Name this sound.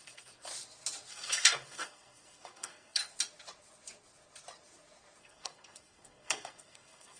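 lathe gears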